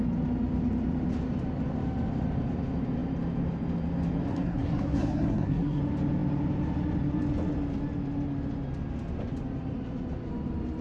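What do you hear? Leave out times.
Scania Citizen bus heard from inside the saloon.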